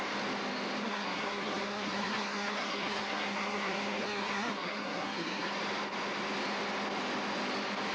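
Steady, loud machinery din of an induction-furnace shop floor, with a constant hum under it and no let-up.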